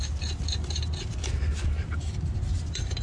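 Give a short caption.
Lug nuts being threaded by hand onto the steel wheel studs of a Kubota BX rear wheel: a run of small metallic clicks and light scraping, over a steady low hum.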